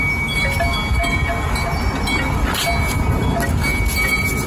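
Chimes ringing faintly, several clear metallic notes at different pitches held and overlapping, over a low rumble.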